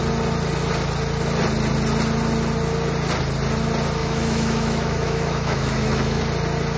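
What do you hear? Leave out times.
Billy Goat trailer-mounted leaf vacuum running steadily under load, its engine and fan giving a constant drone as it sucks leaves up the wide intake hose.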